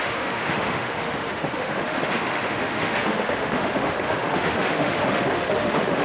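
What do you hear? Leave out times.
Norfolk Southern freight train's flatcars and boxcars rolling past: a steady rumble of steel wheels on rail with clickety-clack over the rail joints.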